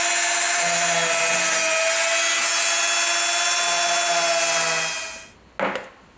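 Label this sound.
metal scraping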